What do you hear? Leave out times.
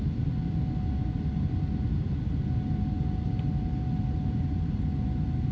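Steady low roar inside the upper-deck cabin of a Boeing 747-8 climbing out after takeoff: airflow and its four GEnx engines at climb thrust, with a faint steady whine running through it.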